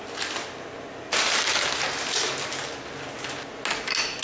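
Plastic sheeting crinkling as it is pulled off a bare engine block, then near the end a short, loud burst from a cordless power tool on the crankshaft bolt.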